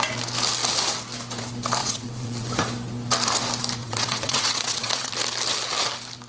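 Plastic packaging bags crinkling and rustling in irregular bursts as drum-kit hardware wrapped in plastic is handled and pulled out of its box.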